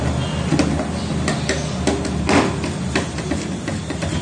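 Small irregular clicks and taps of hand tools against an LED TV's power supply board and metal back panel, with one louder, sharper click about two and a half seconds in, over a faint low hum.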